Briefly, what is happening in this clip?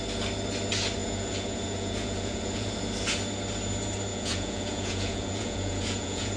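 Front-loading washing machine on its spin cycle: a steady hum of the motor and spinning drum, with a few short, sharp clicks along the way.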